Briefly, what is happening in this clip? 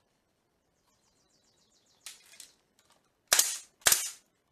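Bostitch pneumatic nailer driving nails into wooden boards.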